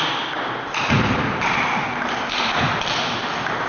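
Table tennis rally: the celluloid ball clicking in a quick series of light strikes off the bats and the table.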